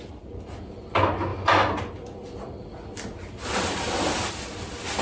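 Eggs being put away in an open refrigerator: light knocks and clicks of plastic shelves and trays being handled, the sharpest a click a little under one and a half seconds in, with a stretch of soft rustling later on.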